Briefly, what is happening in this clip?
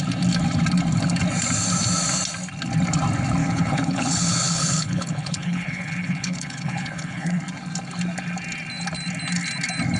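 Scuba diver breathing through a regulator underwater.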